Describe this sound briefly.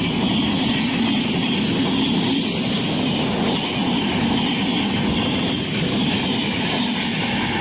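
A long-distance express's LHB passenger coaches passing at speed through a station without stopping. A steady, loud rush of wheels on rail and air.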